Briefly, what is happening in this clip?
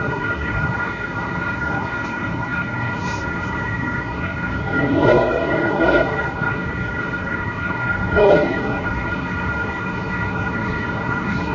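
Passenger train's air horn sounding the grade-crossing signal, long, long, short, long, with the last blast the loudest: the warning that a train is about to cross. After the horn, the train's rumble and wheel noise build up, over the steady ringing of the crossing's warning bell.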